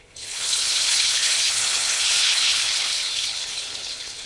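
Hot tempering oil with mustard seeds, urad dal and curry leaves poured into peanut gravy, sizzling as it hits the liquid. The sizzle rises about half a second in and slowly dies away.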